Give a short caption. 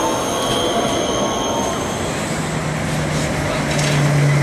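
Tram wheels squealing on the rails as a modern low-floor tram passes.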